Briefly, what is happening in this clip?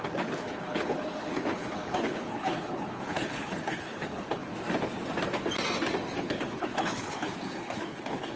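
Train rolling along the rails: steel wheels clicking over rail joints.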